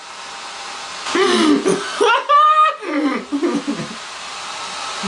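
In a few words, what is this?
hair dryer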